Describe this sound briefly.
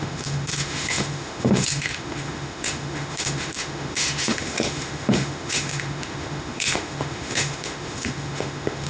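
Snap-off utility knife blade scratching and slitting the cellophane shrink-wrap on a small cardboard box, in an irregular run of sharp scrapes, clicks and crinkles of plastic film.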